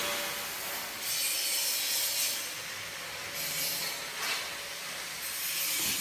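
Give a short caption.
DT1000-4 wood polishing machine running.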